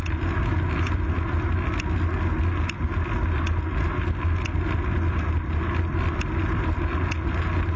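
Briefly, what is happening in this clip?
Steady low rumble of wind and road vibration picked up by a bicycle seat-post-mounted GoPro Hero 2 in its housing as the bike rolls along the road, with faint rattling ticks throughout.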